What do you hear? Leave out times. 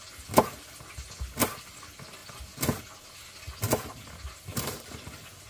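Kitchen knife chopping fresh rosemary on a wooden cutting board.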